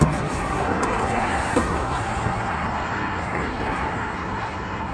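Hanger hooks clicking against the metal rail of a wardrobe box, twice at the start and once more a little under two seconds in, over a steady outdoor rumble.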